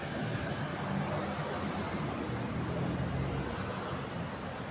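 Steady street traffic noise with a low hum running under it, and one brief high squeak about two and a half seconds in.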